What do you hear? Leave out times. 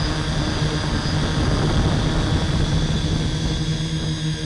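Six brushless motors and 11x5.5 propellers of a HobbyKing 650X6 hexacopter running steadily in flight, heard up close through a camera mounted on the frame, with a strong steady hum.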